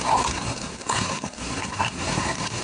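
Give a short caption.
Bubble gum being chewed close to the microphone: faint, irregular wet smacks and sharp clicks of the mouth, a few louder snaps among them.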